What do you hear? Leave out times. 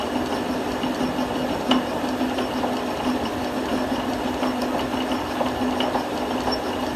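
A metal lathe running steadily while a spinning thread tap cuts teeth into a gear blank, hobbing a worm wheel as the blank turns against it. The lathe gives a steady hum under a dense cutting noise, with a few faint sharp ticks.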